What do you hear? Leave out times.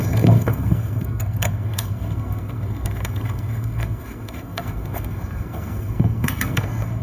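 Scattered metallic clicks and taps as a coaxial antenna connector is screwed onto a UHF CB radio's antenna socket and its cables are handled on a workbench.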